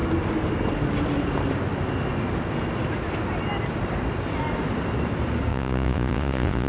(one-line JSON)
{"title": "華江碼頭, Banqiao Dist., New Taipei City - In Riverside Park", "date": "2012-01-19 14:28:00", "description": "In Riverside Park, Child and mother, Traffic Sound, Firecrackers\nZoom H4n+Rode NT4", "latitude": "25.03", "longitude": "121.48", "altitude": "2", "timezone": "Asia/Taipei"}